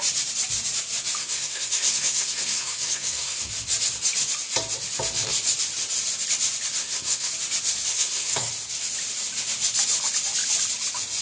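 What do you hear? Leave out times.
Hands wringing grated coconut in a cloth strainer to press out coconut milk, a steady scratchy rubbing of wet cloth and coconut shreds.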